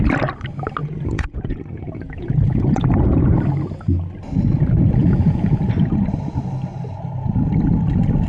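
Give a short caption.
Scuba regulator breathing underwater.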